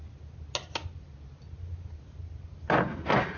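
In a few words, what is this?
bottle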